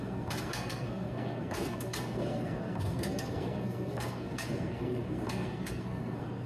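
Plate-loaded chest press machine's lever arms creaking and clicking through its repetitions, several irregular clicks over a steady low hum.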